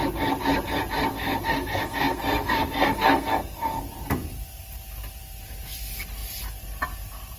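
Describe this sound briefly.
A 1 mm steel sheet being rolled back and forth between the upper wheel and the lower anvil of a benchtop English wheel: a fast, even, rubbing rhythm as the panel is stretched into shape.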